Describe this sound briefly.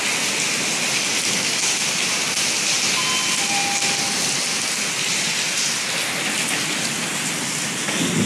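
Steady hiss of rain falling, with faint scattered ticks.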